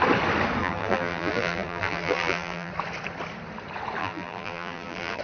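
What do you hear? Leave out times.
River water splashing and sloshing as people move through it.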